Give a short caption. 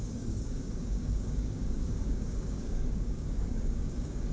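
Steady road and engine noise heard from inside a moving car, a constant low rumble with a high steady hiss above it.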